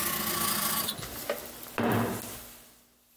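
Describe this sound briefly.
A tool working the edge of a steel round-knife blade: a continuous rasping, rubbing sound in long runs broken by short pauses.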